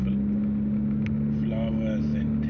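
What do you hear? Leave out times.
Car heard from inside the cabin while driving.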